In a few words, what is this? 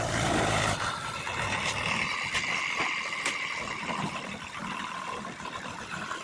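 tractor engine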